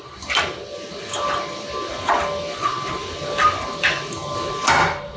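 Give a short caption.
Steel welding coupons clanking on a steel welding table and being clamped in locking C-clamp pliers.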